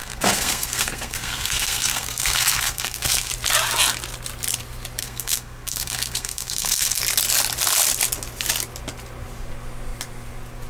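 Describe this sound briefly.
Baseball card packs being opened by hand: wrappers tearing and crinkling in irregular bursts.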